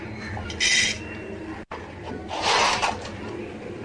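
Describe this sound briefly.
Whole black peppercorns dropped into a small empty metal pan for dry roasting, giving a few short rattling clinks, the loudest with a brief metallic ring. Several separate short clatters.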